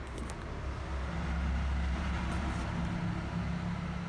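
A motor vehicle's engine rumbling past, growing louder until about two seconds in and then easing off, with a few light clicks.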